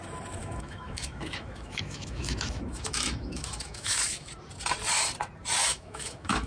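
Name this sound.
saw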